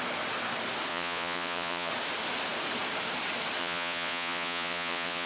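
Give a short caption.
Steady rush of water from a rocky mountain stream cascading over boulders and a waterfall pouring into a pool.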